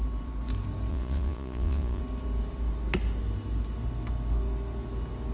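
A metal spoon stirring and scraping thick cooked mung bean paste in a non-stick frying pan. It knocks sharply on the pan about two and a half seconds in and a few times near the end, over a steady low rumble.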